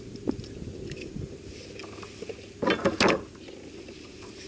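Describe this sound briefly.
Fishing kayak being towed by a hooked catfish: a low steady rush of water along the hull.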